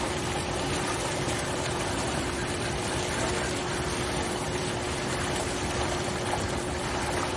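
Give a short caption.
Hot tub jets running: churning, bubbling water with a steady pump hum.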